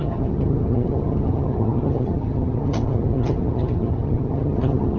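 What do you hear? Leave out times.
Steady low rumble inside the cab of an SNCF AGC bi-mode railcar running at about 70 km/h on diesel power on unelectrified track, with a few short sharp ticks from the running gear and track.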